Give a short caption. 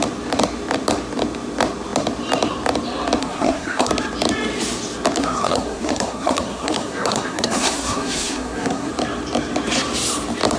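Fast, uneven finger tapping.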